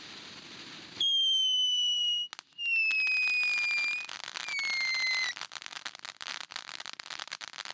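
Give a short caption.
Red Rhino Puppy Love ground fountain firework hissing steadily as it sprays sparks.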